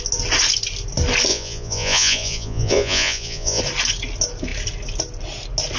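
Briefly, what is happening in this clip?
Hand kneading and squeezing salted pork intestines in a stainless steel bowl, a run of wet, irregular strokes, as the intestines are rubbed with salt and washed to take out their bitterness.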